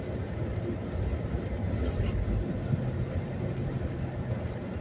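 Low, steady rumble of a pickup truck heard from inside the cab while it creeps along in slow traffic. A brief hiss comes about two seconds in.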